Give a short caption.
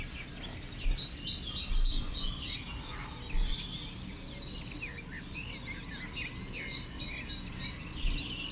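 Several songbirds singing, with short chirps and rapid repeated trills overlapping throughout, over a low steady background hum.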